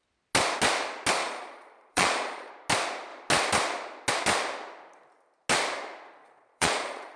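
Two handguns firing a string of eleven shots at irregular spacing, from two shooters at once, each shot trailing off in an echo.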